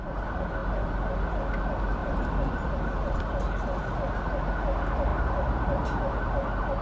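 City street noise with an emergency vehicle siren yelping in a rapid, repeating rise and fall. The sound fades in at the start.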